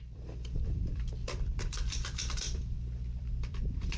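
A run of sharp clicks and rattles from an AR-15 carbine and the shooter's gear being handled as he drops from standing to a kneel, densest about two seconds in, over a steady low hum.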